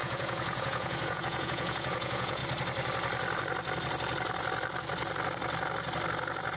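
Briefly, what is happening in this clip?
Honda CB125 motorcycle engine idling steadily, with its exhaust baffles rattling.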